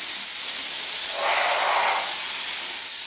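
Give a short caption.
Compressed-air blow gun hissing steadily as its jet is played over a car's body panels to blow off fine dust.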